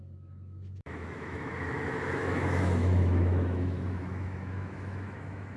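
A car driving past on the road, its engine and tyre noise swelling to a peak about three seconds in and then fading. A sudden brief dropout about a second in.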